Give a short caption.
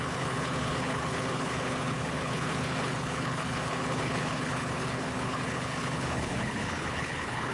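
MEP-004A military diesel generator's four-cylinder diesel engine being started.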